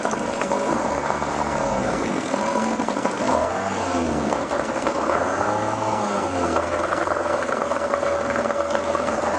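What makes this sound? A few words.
outboard motor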